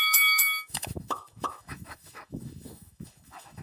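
A bell rung three times in quick succession, with a clear metallic ring. It is followed by a run of short, sharp sounds from shadow boxing: quick exhales with the punches and scuffs of footwork.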